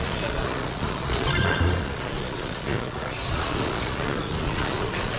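Several electric 1/12-scale RC short-course trucks racing on a carpet track: their motors whine, rising and falling in pitch as they speed up and slow down, over a steady rush of tyre and drivetrain noise. A louder clatter comes about two seconds in.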